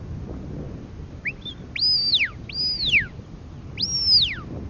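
Sheepdog handler's whistled commands to a working Border Collie: a couple of short rising chirps, then three long notes about a second apart, each shooting up sharply and sliding back down.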